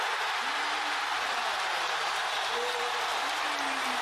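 Basketball arena crowd cheering and clapping as a home three-pointer drops, a dense, steady wash of noise that begins at once, with a few single voices shouting through it.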